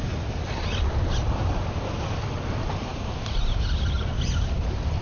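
Wind buffeting the microphone in a steady low rumble, with surf washing against jetty rocks.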